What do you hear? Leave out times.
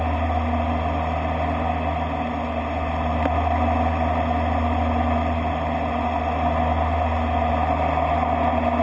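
Flight-deck noise of a Dash 8-Q200 in flight on approach: the deep, steady drone of its two Pratt & Whitney PW123 turboprops and four-bladed propellers, with a slow wavering beat as the two propellers drift in and out of step, over a steady hiss.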